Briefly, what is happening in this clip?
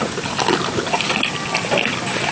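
A Greater Swiss Mountain Dog chewing raw fish: irregular wet biting and smacking clicks.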